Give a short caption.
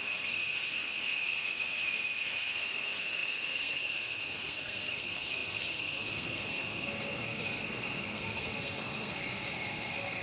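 Four turbofan engines of a B-1B Lancer bomber running on the ground with a steady high whine.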